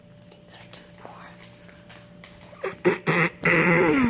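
A few short, loud vocal sounds near the end, the last and longest one sliding down in pitch.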